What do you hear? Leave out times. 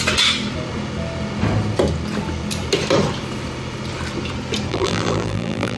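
Metal spoons clinking and scraping against a large metal cooking pot as spice is spooned in and chicken is stirred: about a dozen sharp clinks at irregular intervals over a steady hum.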